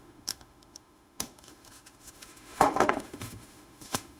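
Plastic LEGO pieces clicking and clacking as small parts are handled and pressed onto a model: a few separate sharp clicks, with a busier cluster of clacks about three seconds in.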